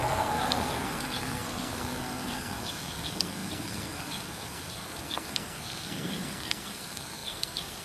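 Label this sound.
cooling aluminum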